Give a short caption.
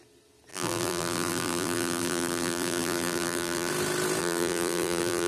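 Cordless impact driver with a Phillips PH2 bit driving a screw into tough wood.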